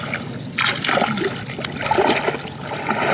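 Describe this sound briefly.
Muddy pond water splashing and sloshing as a person wades through it.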